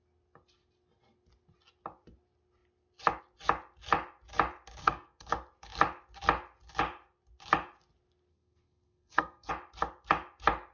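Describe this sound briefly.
A santoku knife slicing an onion on a wooden cutting board.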